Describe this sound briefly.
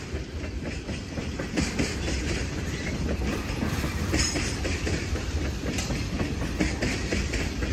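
Freight train tank cars rolling past close by.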